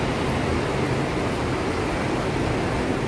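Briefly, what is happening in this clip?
Steady rumble and hiss of a transport terminal's ambience, with a low rolling undertone.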